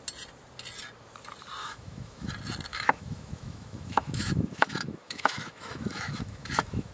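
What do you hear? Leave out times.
Chef's knife slicing a red bell pepper on a wooden cutting board: crisp cuts through the flesh with several sharp, irregular knocks of the blade on the board.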